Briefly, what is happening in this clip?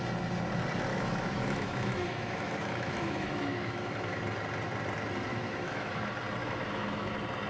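WEN 4212T 10-inch variable-speed drill press running with a steady motor hum.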